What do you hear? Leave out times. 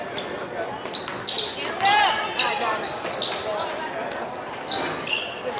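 Basketball bouncing on a hardwood gym floor amid sneaker squeaks and players' shouts.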